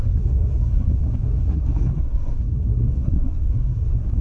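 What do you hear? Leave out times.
Steady low rumble of a vehicle driving along a sandy dirt track, with a few light knocks from the rough ground.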